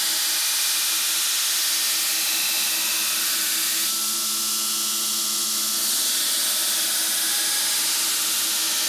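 2x72 belt grinder running with a steel knife blade pressed against the abrasive belt: a steady grinding hiss over the motor's hum, its tone shifting a little partway through. This is the bevel being ground on a bowie knife blade, the grind being pushed back up the blade at a slightly shallower angle.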